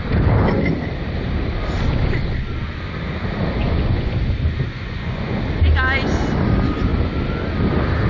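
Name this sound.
wind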